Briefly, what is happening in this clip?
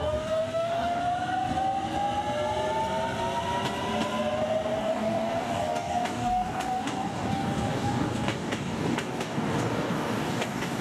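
JR Kyushu 813 series electric multiple unit accelerating past.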